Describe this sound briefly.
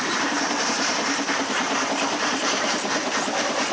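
Steam locomotive chuffing and blowing its whistle.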